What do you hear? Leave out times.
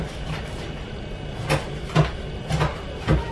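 A not-very-sharp kitchen knife cutting into the tough core of a halved jackfruit.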